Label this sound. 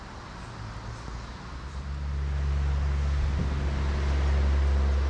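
rumble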